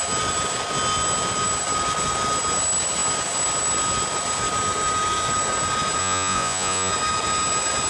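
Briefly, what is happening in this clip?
CH-47 Chinook helicopter's twin turbine engines and tandem rotors running, heard from inside the cargo bay through the open rear ramp. It is a loud, steady roar with a high-pitched turbine whine.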